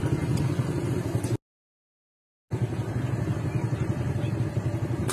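A low steady rumble that cuts out completely for about a second. Near the end comes one sharp snap of a slingshot being shot at a bird.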